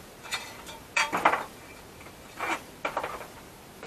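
Metal parts being handled on a workbench: about five short clinks and scrapes, the loudest right at the start, with a little metallic ring.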